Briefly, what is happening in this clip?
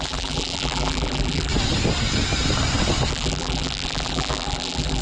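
Wind rushing over the microphone of a mountain bike descending a muddy dirt trail at speed, mixed with the constant rumble and rattle of the tyres and bike over the wet ground: a loud, steady rush.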